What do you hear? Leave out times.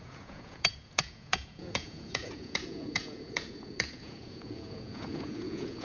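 Hammer driving a tent stake into the ground to anchor a guy line.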